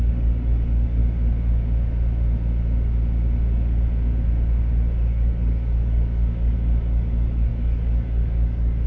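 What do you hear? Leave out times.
Steady low rumble and hum inside a Madrid Metro 5000-series CAF car, with a few constant hum tones over the deep rumble.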